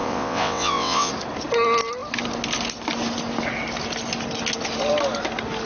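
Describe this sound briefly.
Small metal jingling and clicking from a small dog's collar tags and leash clip as the leash is clipped on, over a steady low hum.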